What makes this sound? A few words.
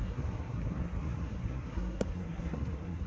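car interior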